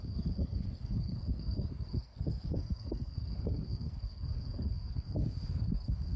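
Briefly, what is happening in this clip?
Crickets chirring steadily in the meadow grass, a continuous high, finely pulsing chirr.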